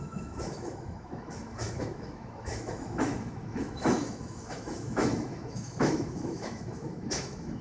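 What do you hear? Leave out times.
R160B subway train pulling out and rolling past, with a steady rumble and its wheels clacking over rail joints and switches in a quickening run of clicks, and now and then a thin squeal.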